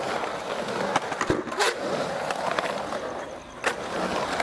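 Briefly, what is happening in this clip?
Skateboard wheels rolling steadily on the concrete of an empty swimming pool.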